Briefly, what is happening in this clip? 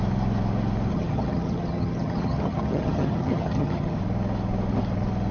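Suzuki V-Strom 650's 645 cc V-twin engine running on the move, its revs rising and falling, with wind noise over the microphone.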